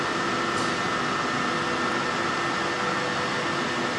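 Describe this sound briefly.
Steady hum and whir of carbon-fibre fabric production machinery running, with a few constant tones over an even noise.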